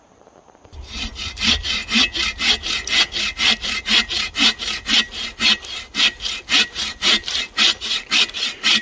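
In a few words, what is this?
saw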